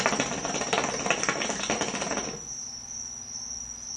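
Hookah water bubbling as smoke is drawn through the hose, a dense run of gurgling pops for about two and a half seconds that then stops.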